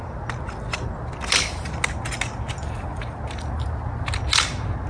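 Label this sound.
tent pole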